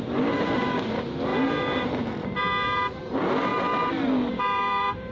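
Car alarm going off, cycling between short, loud horn-like blasts of one steady tone about a second apart and stretches of wavering, up-and-down sweeping tones.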